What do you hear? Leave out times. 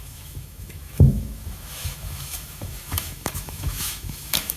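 A house cat rolling on a carpeted floor.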